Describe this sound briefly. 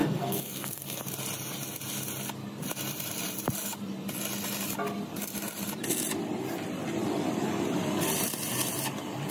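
Crackling, hissing noise of steel being cut with a gas torch and arc-welded, with a low steady hum under it in places.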